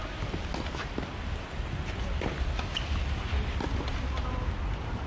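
Tennis rally on a clay court: rackets striking the ball with sharp pops, the strongest about half a second in and others near two and a half and three and a half seconds in, with softer ball bounces between. A low steady rumble lies underneath.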